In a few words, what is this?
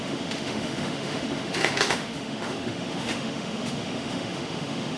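crackers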